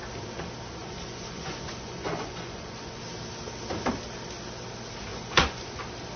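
A lower kitchen cabinet being opened and rummaged through: a few scattered knocks and clacks of items being moved, the sharpest two near the end, over steady background noise.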